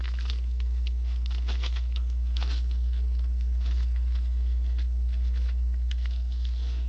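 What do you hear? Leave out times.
Crinkly plastic snack bag of Gorae-bap crackers rustling and crackling as a hand rummages inside it, a quick irregular run of small crackles, over a steady low hum.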